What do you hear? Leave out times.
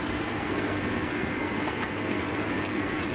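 An airbrush air compressor runs with a steady hum.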